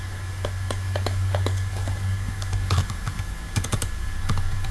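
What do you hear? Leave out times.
Typing on a computer keyboard.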